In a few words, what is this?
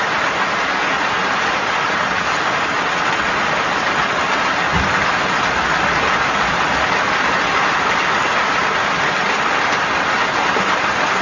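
rain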